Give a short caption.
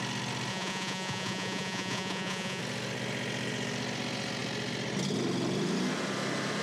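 Frontier OS35 portable band sawmill running, its warmed-up gasoline engine steady and smooth.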